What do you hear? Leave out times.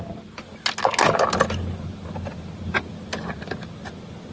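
Light plastic clicks and taps of miniature toy kitchen pieces being handled.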